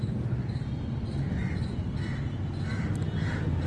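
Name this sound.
crow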